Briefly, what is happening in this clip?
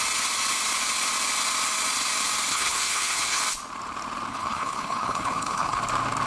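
Can of compressed air blowing on a computer mouse's scroll wheel. It gives several short spurts.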